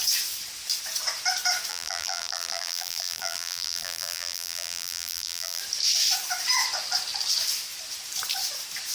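A litter of three-week-old puppies squeaking and whimpering in short, high calls, in quick runs, while they eat together from a shared dish, with wet smacking and lapping throughout.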